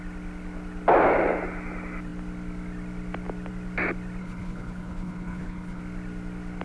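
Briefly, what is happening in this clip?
Apollo 17 air-to-ground radio link with no one talking: a steady hiss and hum.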